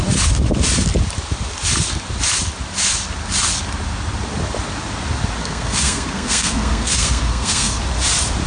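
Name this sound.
spray bottle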